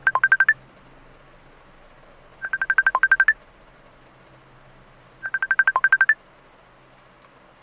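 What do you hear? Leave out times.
Phone ringtone for an incoming call.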